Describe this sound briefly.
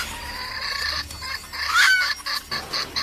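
Red junglefowl (labuyo) roosters clucking and giving short calls.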